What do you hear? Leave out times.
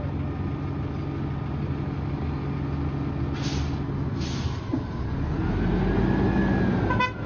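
CNG-powered Mack LEU garbage truck running and revving as its hydraulics lift a McNeilus Pacific carry can over the cab to dump it into the hopper. A whine rises and falls over and over, with several sharp metal bangs.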